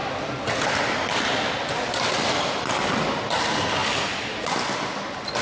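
Badminton racket strings striking a shuttlecock in a rally, a string of sharp hits about once a second, each followed by a short echo in a large sports hall.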